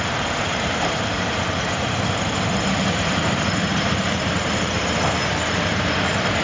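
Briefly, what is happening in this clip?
Classic cars and pickup trucks driving slowly past, their engines running at low speed in a steady overlapping drone.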